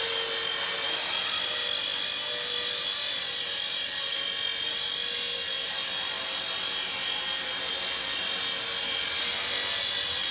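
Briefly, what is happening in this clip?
Blade Nano S2 micro RC helicopter in flight: a steady high-pitched whine from its electric motors and rotors.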